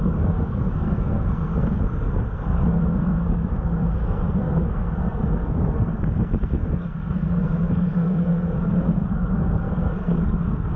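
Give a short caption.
Steady, loud wind rush over a bike-mounted camera's microphone at race speed, about 25 mph, mixed with tyre and road noise from a pack of road bikes.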